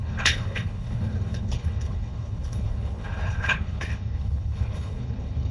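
Pull-ups on a bar: a few faint knocks and a short squeak over a steady low hum.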